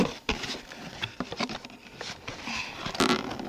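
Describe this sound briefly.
Cardboard box and plastic packaging being handled, with rustling, scraping and irregular clicks and knocks.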